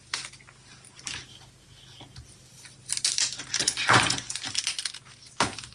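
Paper sticker being pried and peeled up off a planner page with the tip of a pair of scissors: light rustling and peeling. A sharp tap comes a little past the middle, and another about a second and a half later.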